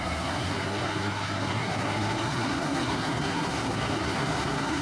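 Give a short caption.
Heavy diesel engine of a motor grader running steadily.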